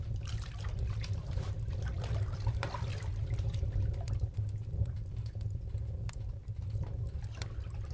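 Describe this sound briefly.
Water trickling and splashing over a steady low rumble, with scattered small clicks.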